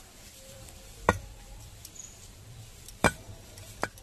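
Fired bricks knocking as they are set in place to build a brick stove: four sharp knocks a second or so apart, the first the loudest.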